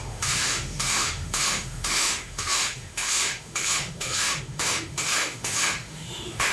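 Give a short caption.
Cooked biryani rice being scraped out of a large metal cooking pot.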